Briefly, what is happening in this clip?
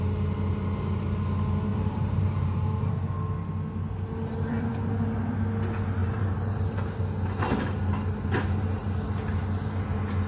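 A Hitachi Zaxis 210 hydraulic excavator's diesel engine and hydraulics run steadily under digging load, with tones that shift a little in pitch as the arm and bucket work.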